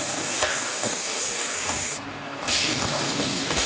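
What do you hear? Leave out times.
Rotary honey filling and sealing machine running.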